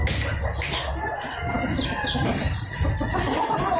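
Domestic chickens and roosters clucking and crowing, with two sharp knocks near the start.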